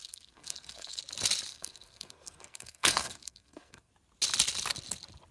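Plastic fidget toys and their wrappers being handled and piled together: crinkling and rustling in several short bursts, with the sound cutting out for a moment just before the last burst.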